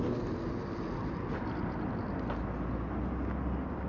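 Steady low rumble of distant urban traffic.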